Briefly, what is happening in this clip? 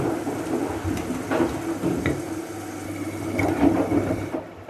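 Siemens front-loading washing machine on a gentle wool wash: the drum turns, water sloshes and the laundry drops with soft thuds.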